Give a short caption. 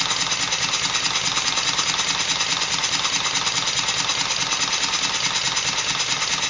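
Stuart triple expansion model steam engine running steadily on compressed air, with a rapid, even beat.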